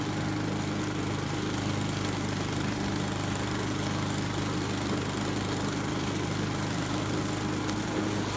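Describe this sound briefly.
Honda walk-behind lawn mower's engine running at a steady pitch as the mower is pushed across the lawn, cutting grass and leaves.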